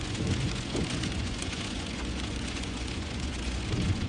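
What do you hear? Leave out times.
Rain falling on a car's roof and windscreen, heard from inside the cabin, over a steady low hum of the engine and road.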